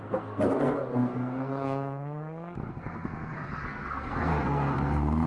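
Mitsubishi Lancer Evolution X rally car's turbocharged four-cylinder engine revving up hard after a sharp crack about half a second in, cutting off abruptly as the driver lifts for the bend, then rising again as the car accelerates out of the corner past close by.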